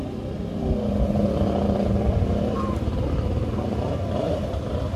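Krash Footrocket 50 Cal freestyle jet ski engine running steadily under throttle as the ski is ridden across the water.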